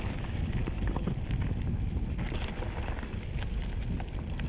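Mountain bike descending a dirt singletrack: wind buffeting the chest-mounted camera's microphone over a steady rumble of tyres on the trail, with scattered sharp clicks and rattles from the bike over bumps.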